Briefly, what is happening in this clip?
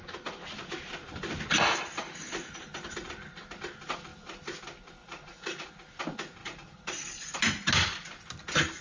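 Scattered light clicks, knocks and rustles of a shop rag and the oil dipstick being handled in a Lamborghini Gallardo's engine bay.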